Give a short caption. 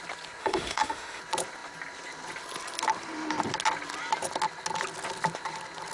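Bench leatherwork: scattered clicks and knocks of a rotary leather punch and leather being handled.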